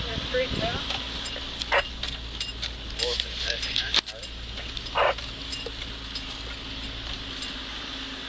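Four-wheel-drive vehicle driving slowly over a rough dirt trail: a steady engine and road hum, with knocks and rattles as it goes over bumps, several in the middle.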